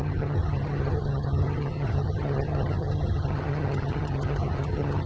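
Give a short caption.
Cessna 172N's four-cylinder Lycoming engine and two-blade propeller running steadily at high power as the aircraft rolls down the runway on its takeoff run, a constant deep drone.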